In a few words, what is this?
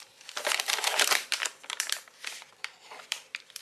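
plastic wrap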